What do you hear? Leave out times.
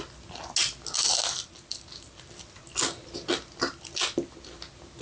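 Close-miked chewing and crunching of pizza crust, with scattered small crackles and mouth clicks.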